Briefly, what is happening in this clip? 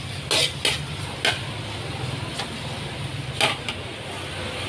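Metal spatula stirring chopped garlic in a wok, scraping and clinking against the pan, with about six sharp clinks.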